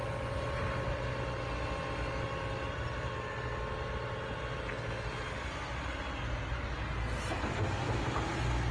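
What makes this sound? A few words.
excavator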